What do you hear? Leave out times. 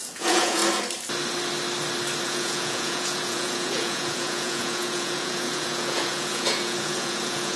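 A machine motor running steadily at one pitch.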